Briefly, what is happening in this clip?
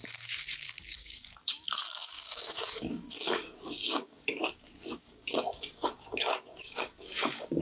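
Close-miked chewing and biting of raw yellowtail sashimi eaten in wraps of dried seaweed and fresh greens.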